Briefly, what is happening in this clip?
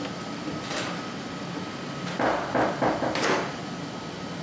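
Plastic tubing and connectors of a perfusion tubing pack being handled and fitted. There are a few light clicks.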